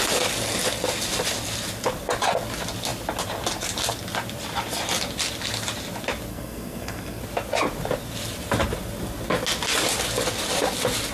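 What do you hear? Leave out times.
Plastic shrink-wrap being torn and crinkled off trading card boxes, with taps and scrapes of the cardboard boxes being handled and opened.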